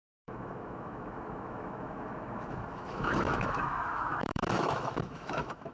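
In-car dash-cam audio of a car braking hard. Steady road and engine noise grows into a louder skidding rush about three seconds in, then a loud bang followed by several sharp knocks and rattles about a second and a half later.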